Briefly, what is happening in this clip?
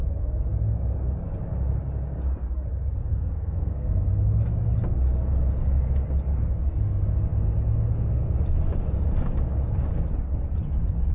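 Volvo FH 460's diesel engine heard from inside the cab, pulling the truck away from a standstill and accelerating, the engine note changing in steps as it goes up through the gears. Tyre and road noise grow as the speed rises.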